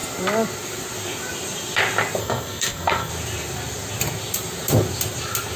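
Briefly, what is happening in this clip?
Cooking utensil knocking and clinking against a pan and dishes while the sambal is prepared for sautéing.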